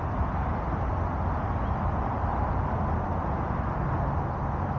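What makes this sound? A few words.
ambient noise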